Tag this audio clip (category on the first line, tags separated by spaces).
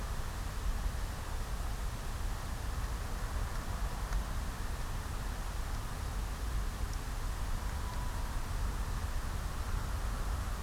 Soundscapes > Nature
raspberry-pi alice-holt-forest